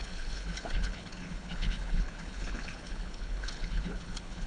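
KTM single-cylinder enduro motorcycle engine running at low revs while the bike picks its way over a rocky trail. Scattered clicks and knocks come from the bike and stones, over a deep wind rumble on the microphone.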